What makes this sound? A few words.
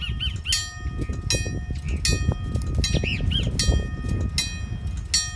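crossing bell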